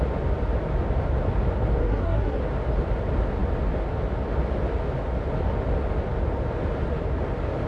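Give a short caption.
A car driving on the road, with tyre and engine noise blending into a steady, even noise and nothing standing out.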